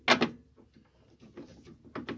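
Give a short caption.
Scattered metallic clicks, knocks and rubbing as a metal block is handled in a stopped lathe's chuck and the chuck key is worked to tighten the jaws.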